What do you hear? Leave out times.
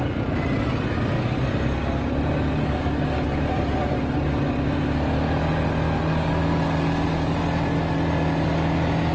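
Sport ATV's engine running steadily as it rides along a dirt trail, heard from the rider's seat.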